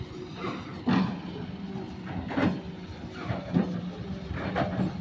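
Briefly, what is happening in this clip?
Hitachi hydraulic excavator's engine running steadily while it digs and loads soil into a dump truck.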